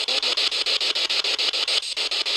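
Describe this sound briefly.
Steady, loud hiss of static-like noise.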